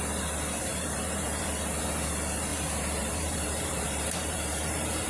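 A bus's diesel engine drones steadily while climbing, heard from inside the cabin. A single click comes about four seconds in, and a horn starts to sound right at the end.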